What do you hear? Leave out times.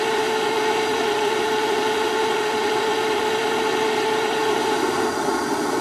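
Propane torch burning steadily: a constant roar carrying a steady hum.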